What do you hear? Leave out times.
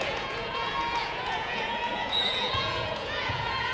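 Indoor volleyball play: the ball being served and struck, with players calling out and spectators talking.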